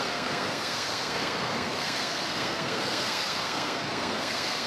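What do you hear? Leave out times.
Mashtronics wire mesh welding machine running.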